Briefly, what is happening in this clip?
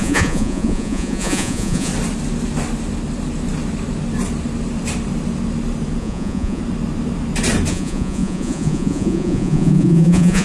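Cabin noise of a ZiU-682G-016.05 trolleybus on the move: a steady low hum with scattered clicks and knocks from the body and fittings.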